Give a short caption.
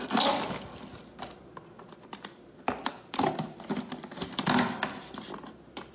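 Utility knife blade cutting through the thin wall of an empty plastic water bottle: irregular clicks and crackles of the plastic as the blade is worked along.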